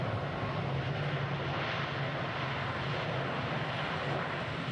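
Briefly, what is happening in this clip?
Boeing 777 jet airliner's engines giving a steady, continuous roar as the aircraft rolls along the runway.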